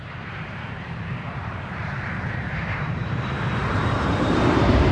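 Jet airliner passing low overhead, its engine noise growing steadily louder, with a faint high whine. A deep rumble swells in near the end.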